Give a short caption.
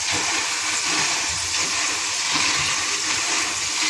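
Soaked chana dal deep-frying in hot oil in a mesh strainer: a steady, continuous sizzle of bubbling oil, the dal close to done but not yet crisp.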